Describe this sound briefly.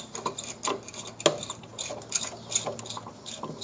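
Hand screwdriver backing an old screw out of a Jeep Wrangler JK taillight housing: scattered small metal clicks and scrapes.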